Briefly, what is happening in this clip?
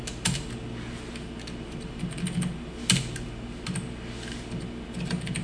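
Typing on a computer keyboard: irregular keystrokes with a few louder key clicks, over a low steady hum.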